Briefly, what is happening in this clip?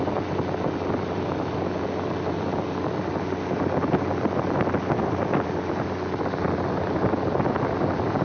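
Diesel-hauled passenger train heard from an open carriage window.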